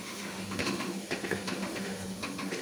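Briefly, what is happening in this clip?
Dal vadas deep-frying in oil in a steel kadhai: faint, irregular crackling of small pops over a low steady hum.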